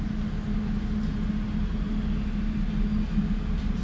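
Steady hum of a DT1 U-Bahn car standing at a station, heard inside the car, with a constant low tone.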